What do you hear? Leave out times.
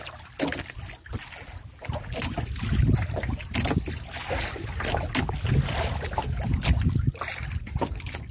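Small waves slapping and lapping against the hull of a small outrigger boat.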